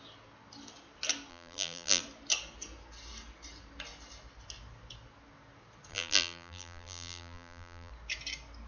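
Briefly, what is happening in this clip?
Small metal wire puzzles clicking and clinking as they are handled, in irregular light taps.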